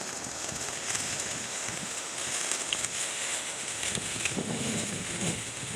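Radio-controlled scale crawler truck driving over dry leaf litter: a steady crackling hiss of leaves under its tyres mixed with the whir of its drivetrain, with scattered small clicks.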